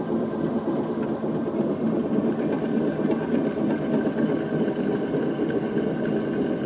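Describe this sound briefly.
Denis Cimaf 180D forestry mulcher drum spinning at around 600–700 rpm, turned through a belt by a two-horsepower electric motor: a steady mechanical running noise.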